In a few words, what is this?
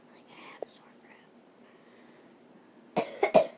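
cough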